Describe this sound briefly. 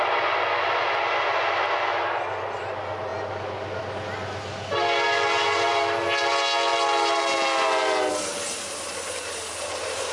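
Amtrak GE B32-8WH diesel locomotive sounding its horn for a grade crossing: two long blasts.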